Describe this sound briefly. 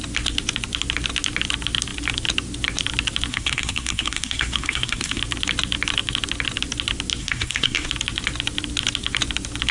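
Continuous typing test on a Mode SixtyFive 65% custom mechanical keyboard: a dense, steady stream of keystrokes. The board is built with lubed Konpeitou linear switches, Durock stabilizers, GMK Future Funk keycaps, a full POM plate, a polycarbonate top and an aluminum bottom, in the isolated top mount configuration.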